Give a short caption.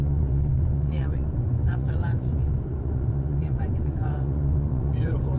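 Steady engine and road-noise rumble inside the cabin of a car travelling on the road, with now and then a little quiet talk from the passengers.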